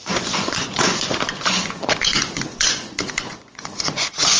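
Foil trading-card packs being handled on a table: irregular crinkles and light clicks, with one sharper click about a second in.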